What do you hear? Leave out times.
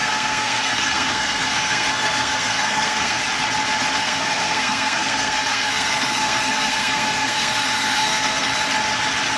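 Small metal lathe running at a steady speed with a steady whine, turning a brass crown wheel blank while a light cut is taken.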